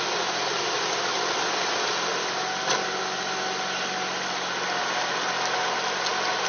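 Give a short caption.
Tractor engine running steadily while it pulls a 3 m Kobashi drive harrow through a flooded rice paddy, puddling the soil. The sound slowly fades as the tractor moves away.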